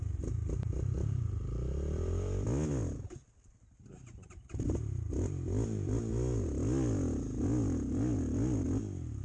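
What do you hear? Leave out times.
Chinese enduro motorcycle engines revving hard and dropping back again and again under load while riding through a deep puddle.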